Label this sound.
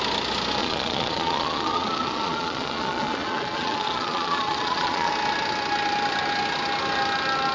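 fire truck siren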